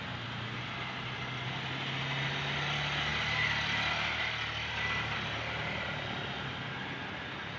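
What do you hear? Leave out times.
Street traffic noise: the engines of nearby vehicles such as auto-rickshaws running and passing.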